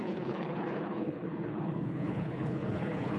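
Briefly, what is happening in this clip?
F/A-18F Super Hornet's twin jet engines: a loud, continuous jet roar during a display flight.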